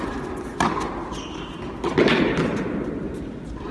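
Tennis ball struck by rackets and bouncing during a rally in a large indoor hall. There is a sharp hit about a second in and a louder one about two seconds in, which echoes off the hall.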